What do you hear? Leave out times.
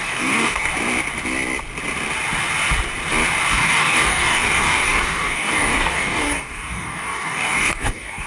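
Dirt bike engine being ridden hard, revving up and easing off again and again so its pitch keeps rising and falling, with scattered sharp knocks.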